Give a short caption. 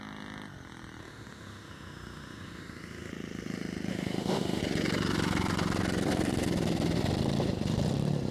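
Thunder Tiger 130 four-stroke engine of a radio-controlled model Stuka running, its pitch rising and falling as the plane flies at a distance.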